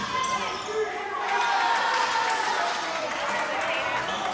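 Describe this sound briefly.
Basketball dribbling on a hardwood gym floor during play, with voices of players and spectators in the background and the echo of a large hall.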